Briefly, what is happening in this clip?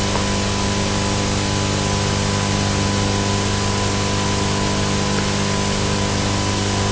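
Steady electrical mains hum with a stack of overtones, under an even hiss, unchanging throughout.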